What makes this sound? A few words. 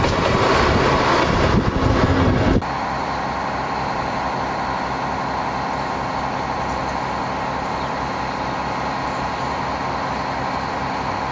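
diesel railcar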